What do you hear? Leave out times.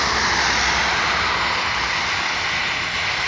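A train running along the tracks, heard from on board: a steady rush of wheel-on-rail and running noise that slowly swells and eases.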